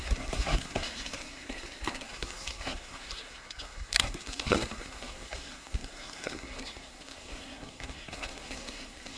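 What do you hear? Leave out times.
Downhill mountain bike riding fast over a rough dirt trail: tyres rolling on dirt and roots with a steady rumble, and the frame, chain and suspension knocking and rattling over the bumps and jumps, many sharp clacks scattered throughout.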